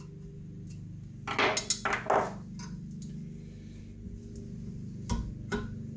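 Sharp metallic clinks and taps of tools and small valve parts being handled on a Chevy 454 cylinder head during disassembly. There is a quick cluster of loud clinks about one and a half to two and a half seconds in, and two lighter taps near the end, over a steady low hum.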